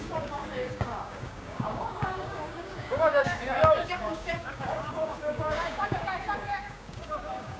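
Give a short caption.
Players shouting to each other on an outdoor football pitch, the calls coming in short bursts.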